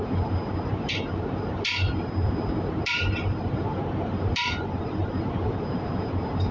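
Metal-on-metal hammer strikes on a steel tool seating a new exhaust valve seat insert in a diesel cylinder head: five sharp blows about a second or so apart, each with a short ring, and a fainter tap near the end.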